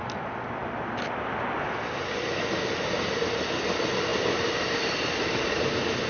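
Bilevel passenger coaches rolling past close by: a steady rush of steel wheels on rail with a few faint ringing tones. It comes in about a third of the way through, after a quieter stretch broken by a few sharp clicks.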